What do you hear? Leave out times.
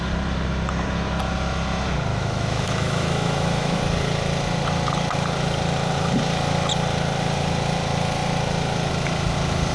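Steady drone of a distant small engine.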